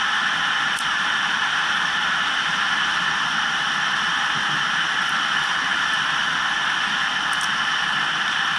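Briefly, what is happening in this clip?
Lock pick working the pins of a Yale Y90S/45 pin-tumbler padlock: a few faint, widely spaced clicks over a steady hiss.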